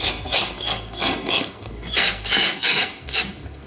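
Cordless drill driving screws into a metal futon frame in a run of short bursts, about two a second.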